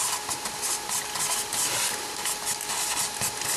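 Felt-tip marker writing on a whiteboard: faint, quick short strokes of the tip on the board.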